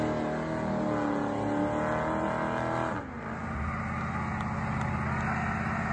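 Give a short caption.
Car engines revving hard during burnouts while the rear tyres squeal and spin on the pavement, several burnouts cut one after another.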